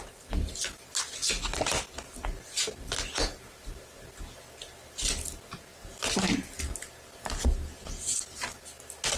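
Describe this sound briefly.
Angel oracle cards being handled and laid out on a plastic tablecloth.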